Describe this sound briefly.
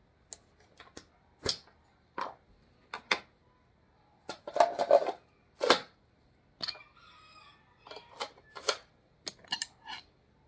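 Irregular clicks, knocks and rattles of AR-7 rifle parts being handled and fitted into the rifle's hollow plastic buttstock: the receiver goes into the stock.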